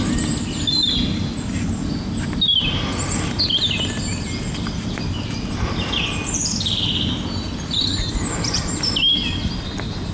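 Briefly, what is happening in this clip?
Wild birds chirping and singing in short scattered phrases over a faint steady low rumble of outdoor background noise.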